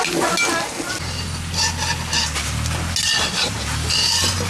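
A utensil stirring and scraping food in a cooking pan, with light sizzling. There are a few quick knocks at first, then several separate scraping strokes. A low steady hum sets in about a second in.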